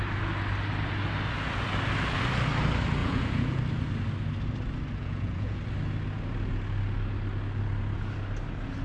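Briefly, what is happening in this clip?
Street traffic: a steady low hum of road traffic.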